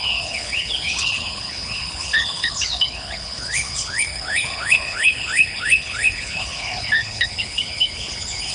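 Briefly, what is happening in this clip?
Birds chirping and calling.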